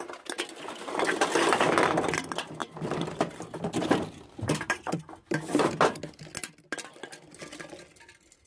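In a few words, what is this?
aluminium cans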